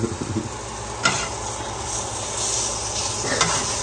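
Food sizzling in a frying pan, a steady hiss, with a short clack about a second in.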